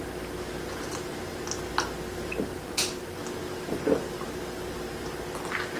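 Drinking from a plastic cup: a few soft sips, lip and cup clicks, and swallows, spaced a second or so apart, over a faint steady hum.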